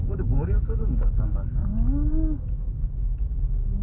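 Voices talking inside a moving car, with a long drawn-out rise and fall of the voice about halfway through, over the steady low rumble of the car on the road.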